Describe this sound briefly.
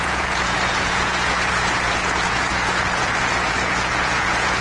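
Large indoor audience applauding steadily for nearly half a minute.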